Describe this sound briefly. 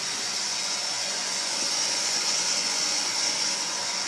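Steady hiss of water running in through a steam boiler's automatic water feeder as it slowly refills the drained boiler.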